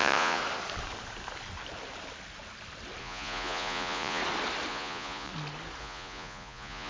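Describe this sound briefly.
Sea waves washing up the beach.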